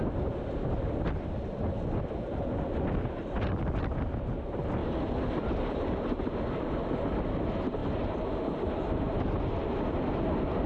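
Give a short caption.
Metre-gauge train running along the track: a steady, loud rumble of wheels on rail with scattered clicks, and wind on the microphone.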